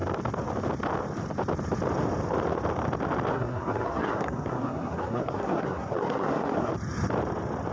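Wind buffeting the microphone, a loud, uneven rumbling hiss.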